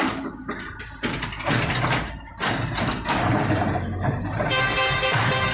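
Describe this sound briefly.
Mini excavator's diesel engine running while its steel bucket digs and scrapes into a pile of broken asphalt.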